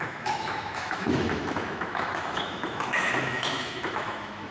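Table tennis balls clicking off paddles and bouncing on the tables, a quick irregular run of hits from several tables in play at once.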